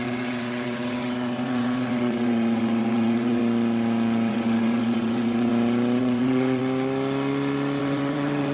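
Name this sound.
fire pump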